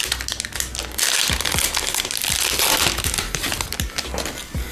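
A SportZoo Tipsport ELH hockey card pack being opened by hand, its wrapper crinkling and crackling in irregular bursts that thin out near the end.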